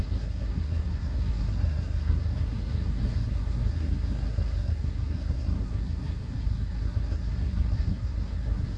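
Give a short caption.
2002 Subaru WRX's turbocharged flat-four idling, heard from inside the cabin as a steady low rumble with a constant faint hum over it.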